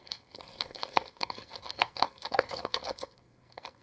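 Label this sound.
slime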